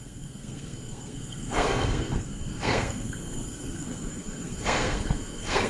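Four brief rustling swishes in two pairs, over a steady high, thin insect drone and low outdoor rumble.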